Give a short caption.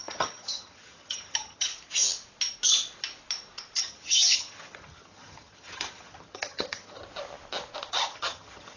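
Metal tyre levers being handled and pried between a motorcycle tyre's bead and its spoked rim.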